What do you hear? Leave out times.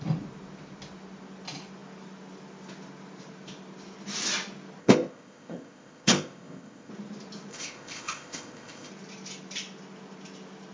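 Kitchen handling sounds: scattered knocks, taps and clinks of utensils and containers being set down and handled on a wooden worktop, a few with a dull thud, over a faint steady low hum.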